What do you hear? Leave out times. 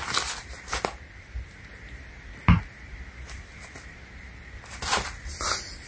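Scattered rustles and crinkles of a kitten's paws on plastic-backed puppy pads.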